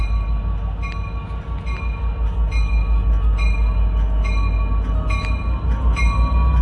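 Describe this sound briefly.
Metrolink diesel locomotive arriving at a station platform: its bell rings steadily while the engine grows louder as it approaches.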